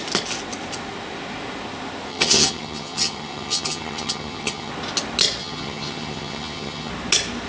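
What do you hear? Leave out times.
Arc-welder electrode arcing against a ball grid array chip on a circuit board.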